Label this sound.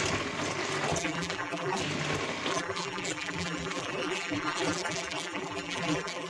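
stick blender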